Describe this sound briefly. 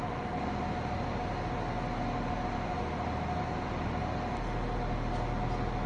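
Irish Rail 22000 Class InterCity Railcar, a diesel multiple unit, standing at the platform with its engines idling. It makes a steady hum with a constant high whine over it.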